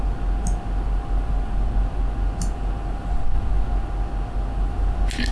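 A few sparse computer mouse clicks, single ones about two seconds apart and then a quick pair near the end, over a faint steady electrical hum.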